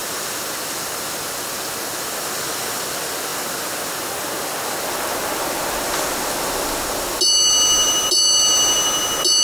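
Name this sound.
bell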